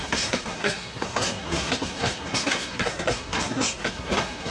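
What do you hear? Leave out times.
Freight train wagons rolling past, their wheels clicking in a steady, dense run over the rail joints.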